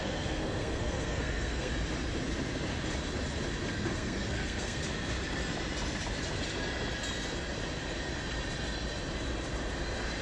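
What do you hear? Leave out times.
Freight train cars, covered hoppers and tank cars, rolling past close by: a loud, steady noise of steel wheels running on the rails.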